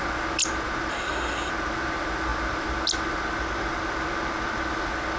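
Pet parrotlet giving two short, high-pitched chirps about two and a half seconds apart, over a steady electrical hum.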